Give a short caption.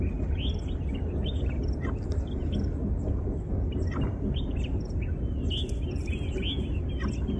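Small birds chirping and twittering throughout, over a steady low rumble.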